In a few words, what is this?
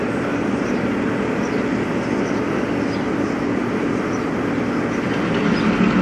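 locomotive engine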